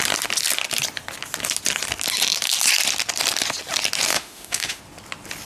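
Trading card booster pack's foil wrapper being torn open and crinkled: a run of crackling rustles that dies down about four and a half seconds in.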